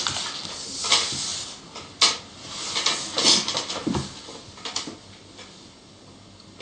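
Paper being handled and folded on a wooden table: scattered soft rustles with a few light knocks, thinning out in the last couple of seconds.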